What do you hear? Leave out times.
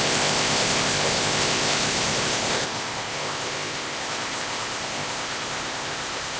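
Steady rush of falling and flowing water from a small waterfall and stream in a wooded gorge.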